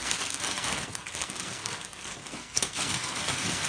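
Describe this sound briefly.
Plastic packaging crinkling and rustling in irregular bursts as a new dog bed is unwrapped.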